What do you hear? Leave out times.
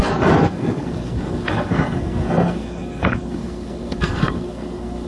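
Handling noise from the hidden camera being set in place: rustling and bumping against the camera.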